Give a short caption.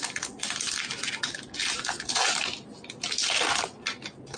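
A baseball card pack's crimped wrapper being torn open and peeled back by hand: a run of crinkling and ripping.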